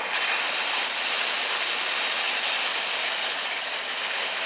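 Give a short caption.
Loco-hauled rake of passenger coaches running past close by, with a steady noise of wheels on rail.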